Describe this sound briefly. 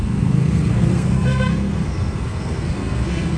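Steady rumble of road traffic going past, swelling briefly as a vehicle passes.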